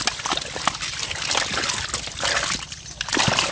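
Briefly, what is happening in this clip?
Thick wet mud squelching and sloshing as hands and mesh scoops dig through a shallow mud pond packed with wriggling stinging catfish, with irregular wet splatters and drips.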